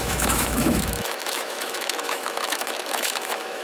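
A stiff paper folder template being cut out and handled, crinkling and rustling with scattered small clicks.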